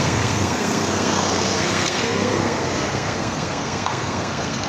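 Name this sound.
traffic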